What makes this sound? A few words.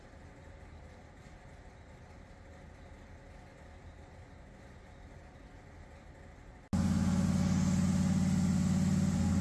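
engine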